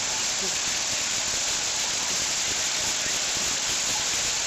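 Water fountain jets splashing down onto wet paving: a loud, steady rush of falling water that starts suddenly just after the beginning.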